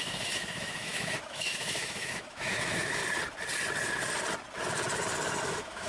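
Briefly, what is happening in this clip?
Hand-held turning tool cutting into a large log spinning on a wood lathe.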